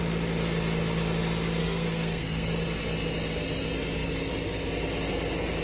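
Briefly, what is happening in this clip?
Yato cut-off saw for metal spinning up and grinding through a square steel tube with its cutting disc, throwing sparks.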